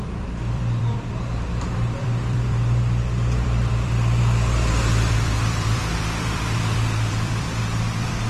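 Street traffic: a steady low engine hum, with a vehicle passing that is loudest about four and a half seconds in.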